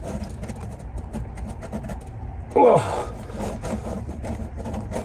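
A man's short strained groan of effort, sliding down in pitch about two and a half seconds in, as he leans on a breaker bar at the crankshaft pulley of an engine that will not turn. A low steady hum sits underneath.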